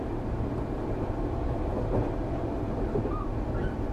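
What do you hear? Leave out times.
JR East 205 series 600 subseries electric train running on the line: a steady rumble of wheels and running gear on the track.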